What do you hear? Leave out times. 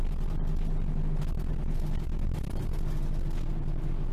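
Route bus's diesel engine running under way, heard from inside the cabin at the front: a steady low drone over road and tyre noise, its note shifting a few times as the bus changes speed.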